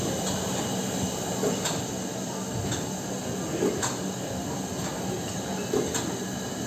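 Prussian T 18 steam tank locomotive standing at a station platform: a steady hiss and low hum, broken by a few sharp clanks.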